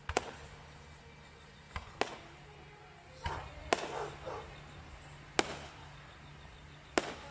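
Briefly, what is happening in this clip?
Aerial fireworks shells bursting.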